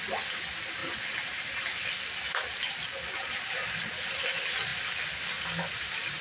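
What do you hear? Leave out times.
Coated chicken pieces frying in oil in a wok: a steady sizzle with fine crackling, and a couple of light clicks of the utensil against the pan as the pieces are turned.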